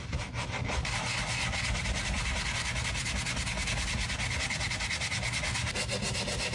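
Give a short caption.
A bristle shoe brush scrubbing a sneaker in rapid back-and-forth strokes, first inside on the fabric insole and lining.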